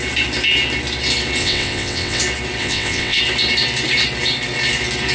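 Whirlpool top-load washing machine filling with water: a steady rush of water into the tub with irregular small splashes, as the machine's automatic test mode runs its fill stage.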